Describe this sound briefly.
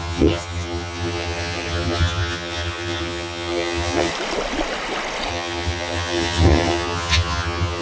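Wind buffeting the microphone in gusts over a steady wash of water at the shoreline, with a few sharp clicks.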